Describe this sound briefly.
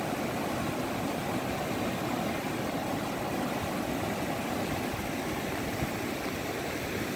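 Steady rush of floodwater.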